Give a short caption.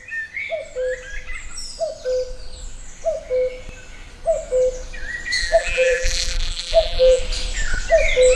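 Woodland bird chorus: many songbirds singing and chirping over one another.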